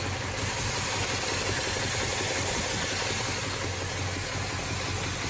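Factory 340 cubic-inch V8 of a 1971 Plymouth Road Runner idling steadily, all stock with no cam change.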